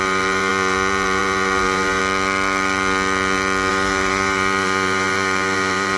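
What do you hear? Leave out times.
DIY CNC MIG welding rig laying a weld under machine control, a steady electrical hum with many overtones.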